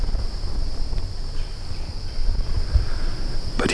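Wind rumbling on the microphone, with a steady high-pitched insect chorus of crickets behind it.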